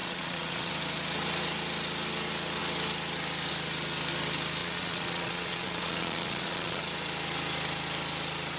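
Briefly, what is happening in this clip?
Engine of a Hud-Son Oscar 36 band sawmill running steadily.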